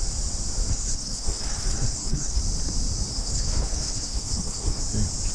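Steady high-pitched chorus of insects, with a low rumble underneath.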